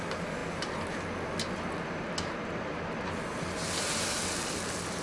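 Cream sauce bubbling in a stainless sauté pan over a high gas flame, with the steady rush of the burner and a few light clicks of metal tongs against the pan as it is stirred. A louder hiss swells about three and a half seconds in.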